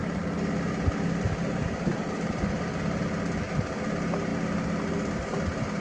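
Steady mechanical hum with a few faint clicks and taps as a new oil filter is handled and threaded onto an engine's filter mount by hand.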